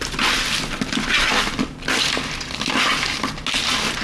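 Hands tossing raw cauliflower florets and onion wedges in olive oil on a parchment-lined baking sheet: the vegetables and paper rustling in several irregular bursts.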